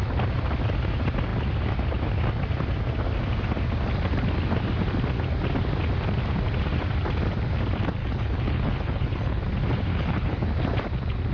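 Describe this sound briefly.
Heavy wind buffeting on the microphone of a moving BMW K1600GTL motorcycle, with the bike's inline-six engine faintly underneath.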